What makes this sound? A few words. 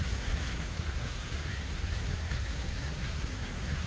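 ambient noise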